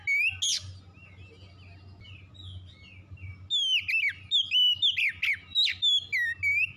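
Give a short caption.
Oriental magpie-robin (kacer) singing.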